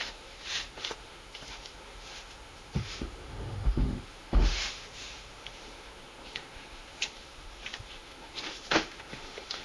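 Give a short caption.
Scattered clicks, knocks and rustles of things being handled.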